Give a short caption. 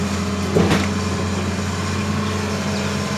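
Hitachi Zaxis 200 excavator's diesel engine running steadily while the boom and bucket work.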